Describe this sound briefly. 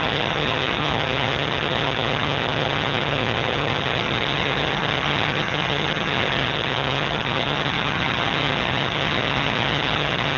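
OS FS-120 Surpass III pumped four-stroke glow engine of an RC Corsair model running hard in flight, heard close up from on board with a loud rush of noise. Its note drops and rises again as the throttle changes.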